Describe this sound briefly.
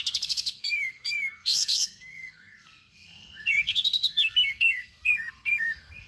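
Kapas tembak bulbul singing.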